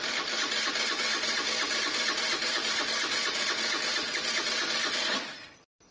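Electric starter motor cranking the Piaggio Fly 125's single-cylinder four-stroke engine, boosted from another battery through jump leads. It makes an even, rapid chugging whir for about five and a half seconds without the engine catching, then stops abruptly as the button is released. The engine is thought to need a carb clean after standing unused.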